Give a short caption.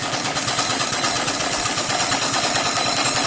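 Live-steam scale model Fowler Super BA ploughing engine running, with a fast, even clatter of exhaust beats and motion.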